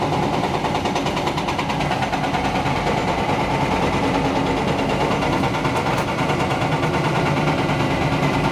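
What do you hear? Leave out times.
Caterpillar 330D L excavator's diesel engine running under hydraulic load as it digs and loads a dump truck.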